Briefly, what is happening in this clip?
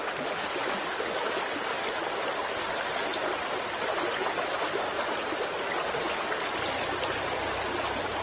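Shallow, rocky stream running over stones.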